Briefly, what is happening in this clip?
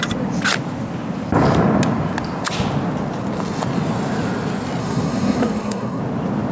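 Clicks, knocks and scraping of camp gear and kindling being handled at a small steel fire pit.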